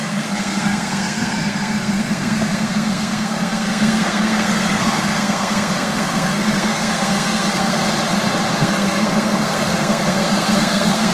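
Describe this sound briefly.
Tractor pulling a C&N Bug Vac insect vacuum, its engine and vacuum fans running as a steady drone that grows louder as the rig approaches.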